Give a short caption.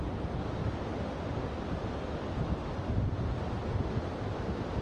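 Surf breaking along a sandy beach, a steady wash of noise, with wind gusting on the microphone.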